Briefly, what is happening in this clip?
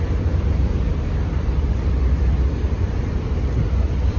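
Steady low rumble of city road traffic, with cars moving and idling along a busy street.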